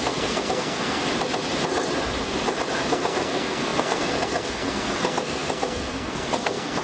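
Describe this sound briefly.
Nankai Railway electric commuter trains passing the station at speed on the elevated quadruple track, their running noise full of wheel clatter.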